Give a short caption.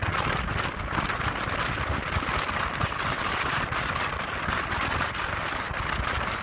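Rushing wind and water noise aboard a moving ferry, with wind buffeting the microphone in a constant crackle.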